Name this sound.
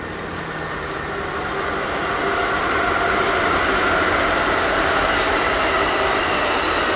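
passenger train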